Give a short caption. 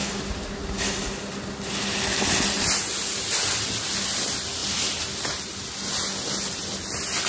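Bundles of dry, cut rice straw rustling and crackling irregularly as they are grabbed and gathered, with steps through the stubble.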